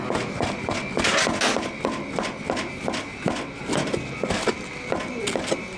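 Knife chopping food on a wooden cutting board: a steady run of sharp knocks, about three a second, with a short scraping swish about one and a half seconds in.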